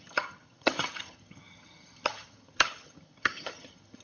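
A metal fork stirring chunks of boiled potato and mayonnaise in a plastic tub, clicking sharply against the plastic about six times with soft squishing between.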